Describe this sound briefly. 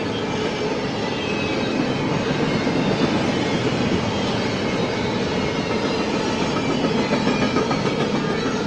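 Double-stack intermodal well cars of a freight train rolling past on the rails: a steady, unbroken rumble and clatter of steel wheels on track.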